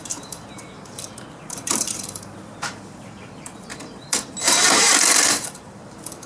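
Cordless drill/driver running for about a second a little past the midpoint, driving a brass terminal screw on a light switch. Light metal clicks and clinks from the switch being handled come before it.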